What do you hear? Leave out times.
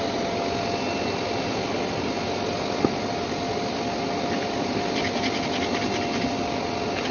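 Vacuum cleaner running steadily with a constant whine, drawing air down through the holes of a homemade downdraft sanding table. A few light knocks come as a sanding block is handled on the table top.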